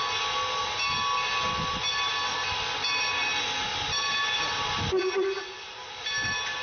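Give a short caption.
Standing 4-8-0 steam locomotive, N&W 475, hissing steam steadily and loudly, with a constant whine and irregular thumps from its running gear and equipment.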